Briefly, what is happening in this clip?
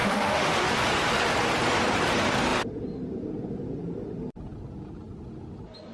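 Water rushing and splashing, echoing in a rock cave pool, loud and steady.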